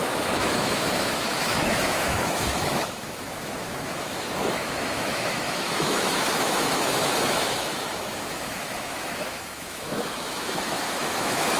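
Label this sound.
ocean waves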